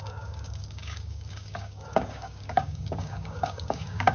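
Butter melting and sizzling in a non-stick kadhai, with a wooden spatula stirring it and knocking against the pan several times from about two seconds in. A steady low hum runs underneath.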